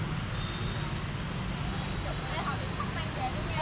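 Steady low rumble of street traffic, with faint voices of people nearby in the middle of the stretch.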